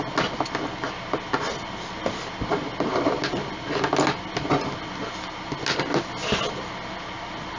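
Scattered light clicks and taps of a hard plastic G.I. Joe Televiper action figure being handled, fitted with its backpack and turned over on a cutting mat. A few louder taps come around the middle and about two-thirds through.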